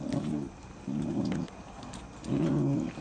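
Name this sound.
puppy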